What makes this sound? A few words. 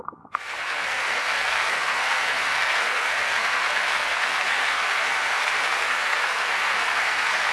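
hiss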